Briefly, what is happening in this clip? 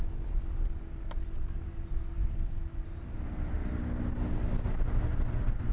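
Van's RV-7 light aircraft's piston engine and propeller running steadily as it taxis.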